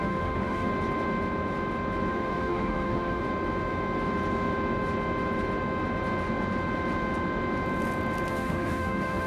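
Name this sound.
ship engine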